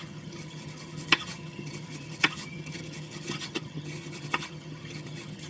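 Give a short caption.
Chef's knife slicing tomato and red onion.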